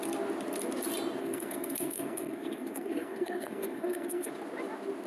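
Scattered small clicks and crackles of a plastic pry tool working under the cracked screen of a Xiaomi Mi A1 as the display is separated from its frame, the adhesive holding it tight. The clicks come in clusters about two seconds in and again over the following couple of seconds.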